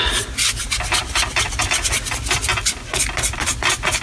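Paintbrush scrubbing and dabbing craft paint onto a textured book page: a run of faint, quick, scratchy strokes that come thicker in the second half.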